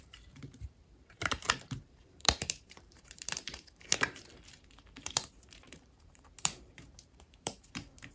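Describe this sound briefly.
Dry bar soap being cut with a blade: a long run of crisp, irregular crunching and crackling as the brittle soap splits and flakes, broken by short pauses between cuts.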